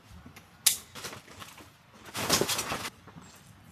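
A folding camp cot being handled and unfolded: a sharp click from its frame about a second in, then its fabric rustling, with a louder swish of under a second near the middle.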